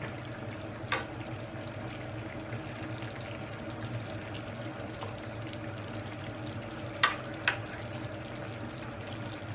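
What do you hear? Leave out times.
Coconut-milk seafood stew simmering in a pan on a tabletop cooker, a steady sizzle.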